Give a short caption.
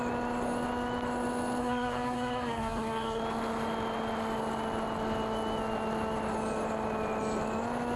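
The TekSumo FPV plane's NTM 28-26 brushless motor and 8x6 propeller are running in flight, heard from the onboard camera as a steady buzzing whine over a constant rush of wind.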